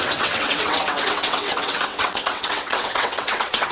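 A small group of people applauding, many hands clapping steadily, with laughter and voices mixed in.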